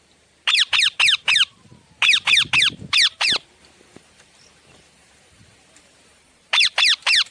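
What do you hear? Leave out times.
Pet parrot squawking.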